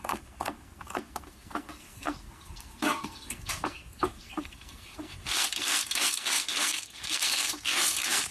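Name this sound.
knife chopping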